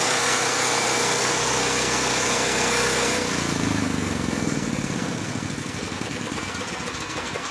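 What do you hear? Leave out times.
Honda EV4000 RV generator engine running steadily and very noisy.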